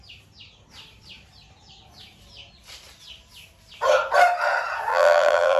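A rooster crows once, loudly, about three and a half seconds in, the call lasting about two seconds. Under it runs a steady series of short high-pitched pulses, about three a second.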